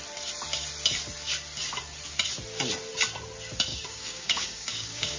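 Rice frying in a hot steel kadai, sizzling while it is stirred and tossed with a utensil, with short scrapes and taps of the utensil against the pan every fraction of a second. A steady low hum runs underneath.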